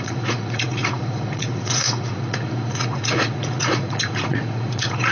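Crisp bites and chewing of a raw red bell pepper strip close to the microphone: scattered short crunches, one louder about two seconds in, over a steady low hum.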